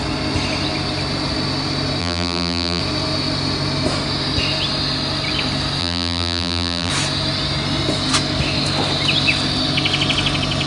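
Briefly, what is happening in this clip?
Oxygen-facial beauty machine running, its pumps and cooling fans giving a steady hum with a high hiss, and a few faint clicks.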